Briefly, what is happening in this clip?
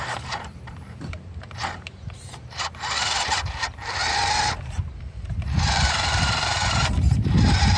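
Electric motor and gear train of a WPL radio-controlled Toyota 4x4 rock crawler whining as it climbs over rock.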